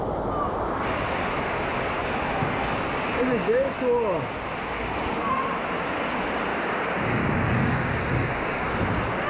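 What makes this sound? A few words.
waterfall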